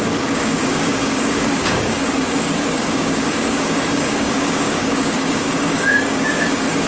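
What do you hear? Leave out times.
A steady, unchanging mechanical drone with a low hum.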